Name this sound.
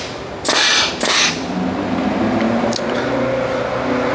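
solenoid valve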